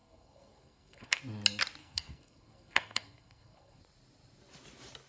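Sharp clicks and taps of a Garmin rechargeable NiMH battery pack being handled and fitted into the battery compartment of a Garmin GPSMAP 64sc handheld GPS: about half a dozen clicks over roughly two seconds.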